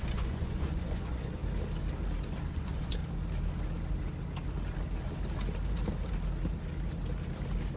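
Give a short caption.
Cabin noise of a Toyota Land Cruiser 100 driving slowly along a dirt and gravel track: a steady low V8 engine drone over tyre and gravel rumble, with scattered light knocks and rattles.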